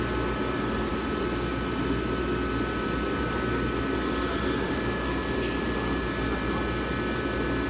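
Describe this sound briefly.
Steady mechanical drone with a low hum and a few faint whining tones above it, unchanging throughout, with an occasional faint click.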